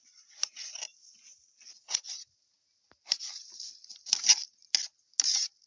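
Knife cutting and dicing tomato on a plate, the blade knocking and scraping against the plate in irregular strokes, with the loudest knocks near the end.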